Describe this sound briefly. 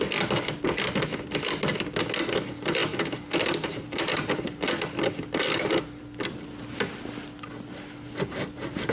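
Hand ratchet clicking in quick runs as the factory bolts are tightened, with pauses between runs and a few scattered single knocks.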